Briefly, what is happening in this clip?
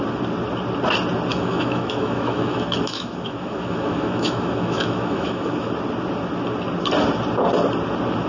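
Mussel shells clicking as they are handled and pried apart, with eating sounds, over a steady low room hum.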